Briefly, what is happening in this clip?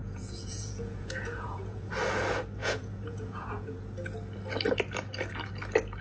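Eating sounds from an ASMR tteokbokki mukbang played through laptop speakers: chewing and short wet clicks and smacks of someone eating saucy rice cakes, over a steady low hum.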